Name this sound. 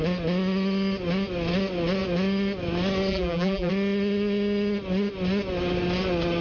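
dirt bike engine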